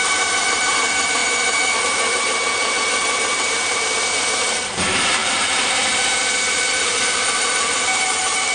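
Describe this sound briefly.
Light pencil scratching on a Kydex sheet with a few louder strokes.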